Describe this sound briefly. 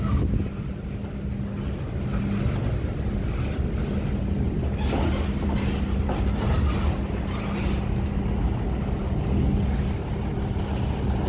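Diesel engine of a Hino coach bus running as the bus drives slowly forward onto a ferry ramp, a steady low rumble with a held hum, broken by a few short knocks.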